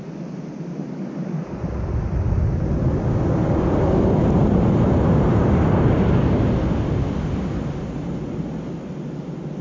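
Surf on a sandy beach: a wave washes in, building over a couple of seconds to a peak in the middle and then fading as it recedes.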